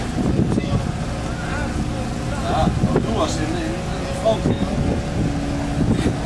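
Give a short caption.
Steady low rumble of a dive boat's engine, with people talking in the background.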